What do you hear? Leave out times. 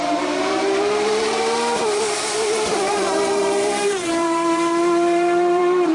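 Sports-prototype race car engines at high revs, accelerating hard through the gears.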